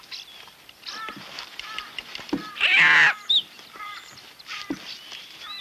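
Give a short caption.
Birds chirping and whistling in short calls.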